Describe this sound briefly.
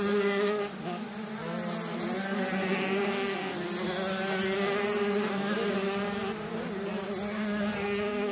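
85cc two-stroke motocross bikes revving hard under load, a high buzzing engine note that repeatedly rises and drops as riders accelerate and shift, with more than one bike overlapping.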